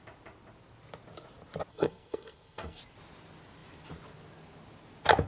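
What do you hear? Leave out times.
A screwdriver backing a screw out of the base of a vintage Berda Snackwicher sandwich toaster: faint scattered ticks.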